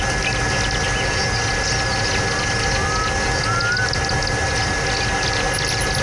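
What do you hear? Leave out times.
Wild outdoor ambience.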